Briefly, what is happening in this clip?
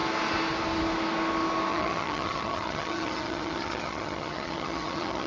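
Jet engines of a Boeing 777 airliner running steadily at taxi power, a whine of several held tones over a rushing roar.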